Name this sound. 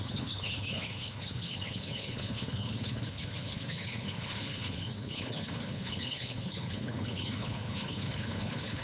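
birds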